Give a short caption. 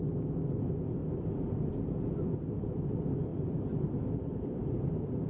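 Steady cabin noise inside an Airbus A320-214 in descent: the low, even rush of its CFM56 turbofan engines and the airflow over the fuselage, with a faint steady hum in it.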